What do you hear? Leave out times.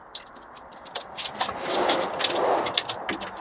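Metal clinking, knocking and rattling of hand work with tools and parts while fitting motor mounts for a V8 engine swap: a quick run of sharp knocks.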